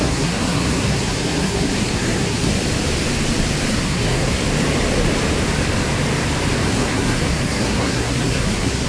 Into the Mettray prison, where children were sequestrated in the past, this is the sound of the chapel. It's not a very good sound as the bell is very enclosed into the tower, but it's important to know that it was the exact sound that children convicts were hearing.